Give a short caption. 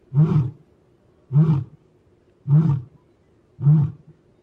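Male African lion giving a full roaring bout. It opens with two long roars.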